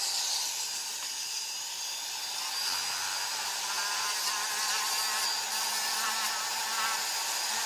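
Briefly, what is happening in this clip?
Electric rotary tool with a small abrasive point grinding the port edges inside a two-stroke motorcycle cylinder bore, chamfering them after boring.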